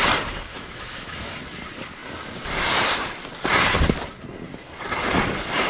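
Skis scraping and swishing over bumpy, packed snow through a series of mogul turns, the noise swelling several times, with wind rumbling on the microphone.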